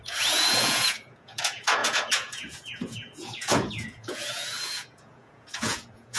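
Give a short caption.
A power drill runs in several short bursts, some with a rising whine, with clicks and knocks of metal parts being handled between them.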